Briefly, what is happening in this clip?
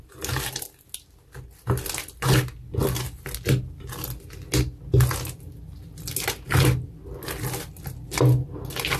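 Hands squeezing and kneading wet slime packed with small beads, making dense, irregular sticky pops and clicks with a few louder snaps.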